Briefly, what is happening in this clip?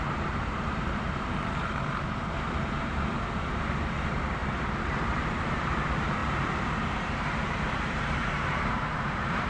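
Steady engine and road noise from inside a moving vehicle's cab at highway speed.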